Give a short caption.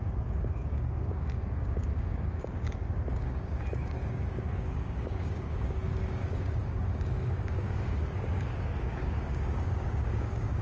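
Outdoor ambience: a steady low rumble of road traffic.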